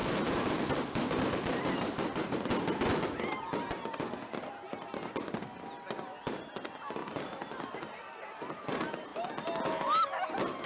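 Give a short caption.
A crowd shouting and cheering.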